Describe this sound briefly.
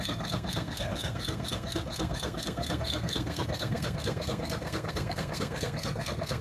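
Nichols & Shepard steam traction engine running steadily, its exhaust and moving crank and valve gear keeping a rapid, even beat.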